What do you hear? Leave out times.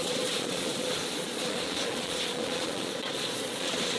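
Food sizzling and frying in a commercial kitchen.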